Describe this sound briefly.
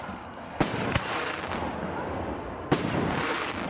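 Aerial firework shells bursting.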